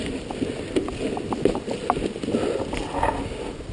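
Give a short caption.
Mountain bike rolling over rocky singletrack: scattered clicks and knocks from the tyres striking stones and the bike rattling.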